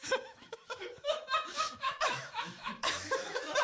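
Several men laughing together in repeated bursts.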